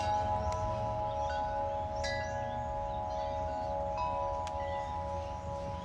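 Tubular wind chime ringing, its tubes struck again every second or so, the tones ringing on and overlapping.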